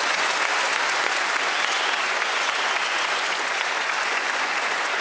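Audience applauding steadily: a hall full of people clapping after a person is introduced.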